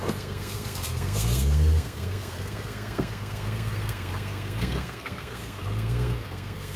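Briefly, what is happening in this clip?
Engine of a small 4x4 truck loaded high with logs, labouring up a muddy track and revving up again and again under the heavy load.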